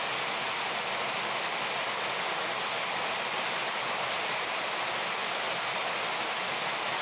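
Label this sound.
rain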